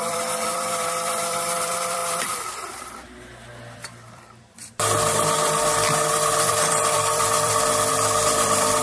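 Bench-top metal lathe running with a steady motor whine. It is switched off about 2.5 s in and spins down, then starts again suddenly about 4.5 s in, spinning the aluminium displacer clamped in its chuck.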